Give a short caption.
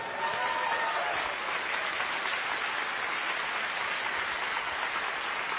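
A large audience in a lecture hall applauding.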